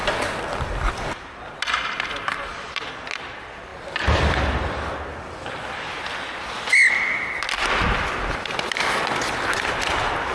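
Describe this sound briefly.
Ice hockey skates carving and scraping the ice as the player skates.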